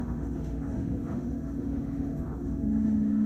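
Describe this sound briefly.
Steady low room hum with small handling sounds of a syringe and glass medicine vial on a counter.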